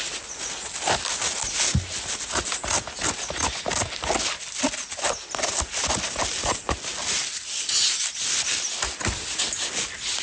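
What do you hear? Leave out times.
Footsteps and rustling through forest-floor litter.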